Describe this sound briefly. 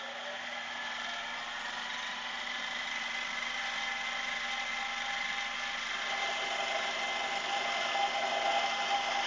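Small benchtop metal lathe running steadily with a thin whine as it spins a steel bar.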